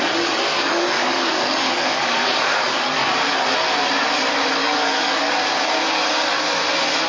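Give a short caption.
A field of dirt late model race cars at racing speed, their V8 engines running loud and continuous, the engine notes rising and falling as cars pass by and go through the turns.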